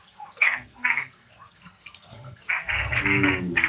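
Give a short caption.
Rapid, irregular rattling and scraping of a wire bird cage as it is handled and tipped at an aviary door.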